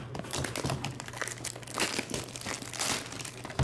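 Plastic shrink wrap on a trading card box crinkling and tearing as it is ripped off by hand, in irregular crackly bursts.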